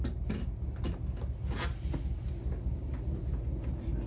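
Plastic tail light housing knocking and scraping against the car's body as it is pushed into its opening: a few short clicks and knocks in the first half, then a longer scrape, over a steady low hum.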